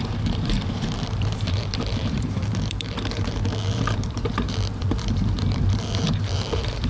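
Bicycle rolling over rough asphalt, heard from a handlebar-mounted camera: a steady low rumble of tyre and wind noise on the microphone, with scattered small clicks and rattles.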